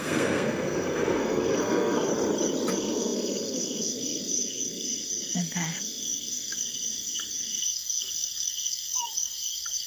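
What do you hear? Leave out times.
Crickets chirping in a steady, fast-pulsing chorus.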